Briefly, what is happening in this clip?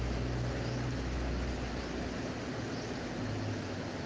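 Heavy rain pouring steadily on foliage and ground.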